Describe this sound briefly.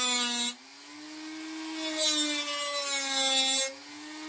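Handheld rotary tool with a cut-off wheel whining at high speed as it cuts away the broken plastic hinge tab on a turntable's clear plastic dust cover. The whine dips in pitch and loudness and climbs back several times.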